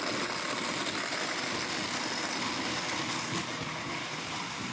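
Blendtec Designer 625 blender motor running its ice cream preset in the Twister jar, churning ice and chopped vegetables into a thick frozen mix. The motor runs steadily, then eases slightly in level about three and a half seconds in.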